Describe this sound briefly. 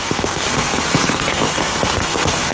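Steady rain falling, with many sharp individual drop hits on an umbrella held overhead.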